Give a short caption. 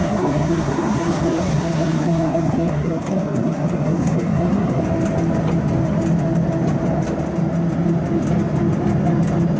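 Rhaetian Railway Ge 6/6 II electric locomotive running steadily, heard from inside its cab: a constant hum with the wheels rolling on the rails.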